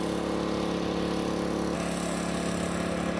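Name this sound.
engine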